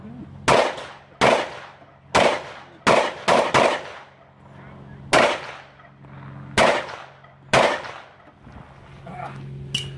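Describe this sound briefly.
Handgun firing about ten shots at an uneven pace, in pairs and singles with short pauses between, each shot echoing briefly.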